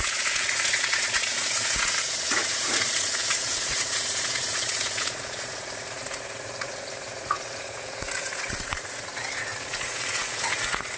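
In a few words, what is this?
stir-fry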